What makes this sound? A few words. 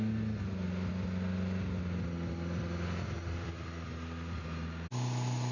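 car engine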